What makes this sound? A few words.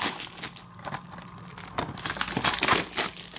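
shrink wrap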